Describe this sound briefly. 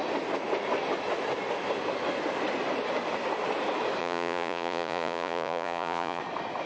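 Freight train of CSX coal hopper cars rolling past close by: a steady rumble and clatter of steel wheels on the rails.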